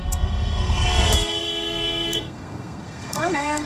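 Several car horns honking at once in heavy traffic, their tones overlapping and then cutting off about two and a half seconds in, over a deep rumble that stops abruptly partway through. A brief voice is heard near the end.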